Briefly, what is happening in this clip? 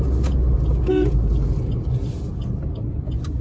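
Cabin sound of a Maruti Suzuki Baleno petrol hatchback on the move.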